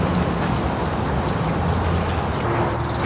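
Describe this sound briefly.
Crows cawing now and then, with many short high chirps of small birds, over a steady low rumble of outdoor background noise.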